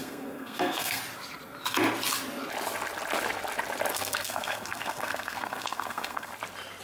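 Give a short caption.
Food being prepared in a kitchen with a bayonet knife. First comes a run of separate knife cuts and knocks on a wooden board.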